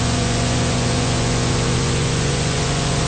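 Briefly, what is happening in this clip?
Steady electrical mains hum with several overtones under a constant hiss, and nothing else: the empty sound track of a silent home-movie transfer.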